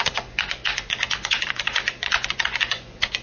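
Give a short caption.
Typing on a GK61 60% mechanical keyboard fitted with Gateron red optical linear switches and Feker dye-sublimated keycaps: runs of quick key clacks in bursts, broken by short pauses.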